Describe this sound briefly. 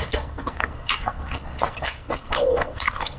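Close-miked eating of chewy noodles in chili-oil broth.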